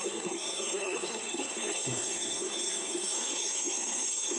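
Freight train cars rolling past on the rails: a steady rumble with high, steady tones over it, and a single thump about one and a half seconds in.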